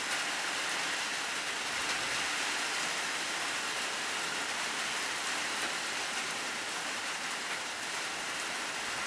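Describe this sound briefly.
Heavy rain falling steadily on wet pavement and puddles: a dense, even hiss with a few sharper drop taps scattered through it.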